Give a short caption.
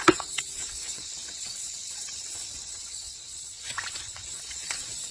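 Steady high-pitched chorus of night insects such as crickets, with a few sharp clicks and knocks scattered through it.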